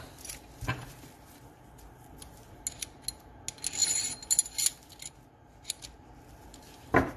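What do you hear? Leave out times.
Small steel parts of a buck saw's tension adjuster (a threaded rod, the stamped adjuster and a wire clip) clinking and scraping as they are handled and set down on a wooden workbench.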